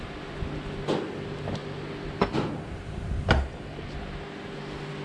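A few short knocks and clunks of metal motor parts being handled and set down on a workbench, the loudest about three seconds in, over a steady background hum.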